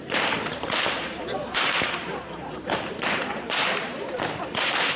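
Long traditional whips (Goaßl) cracked in turn by a team of women schnalzing in a rhythmic sequence: a sharp crack about every half second to second, nine or so in all.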